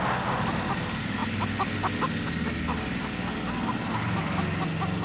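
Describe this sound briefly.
A droning horror film score of low sustained hums and scraping noise. A chicken clucks and squawks over it.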